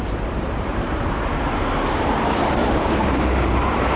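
Street traffic noise: a passing vehicle grows louder from about one and a half seconds in and begins to ease near the end.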